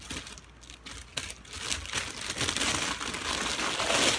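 Clear plastic packaging bag crinkling and rustling as it is handled and pulled open, with scattered crackles, growing louder and denser in the second half.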